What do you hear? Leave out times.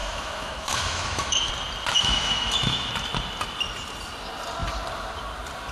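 Badminton doubles rally.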